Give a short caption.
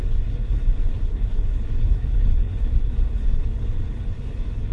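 Steady low road and engine rumble of a car driving at a steady speed, heard from inside the cabin, with a couple of faint ticks.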